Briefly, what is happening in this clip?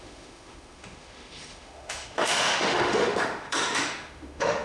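Small metal kart brake parts, the master-cylinder rod and its safety clips, being fitted by hand.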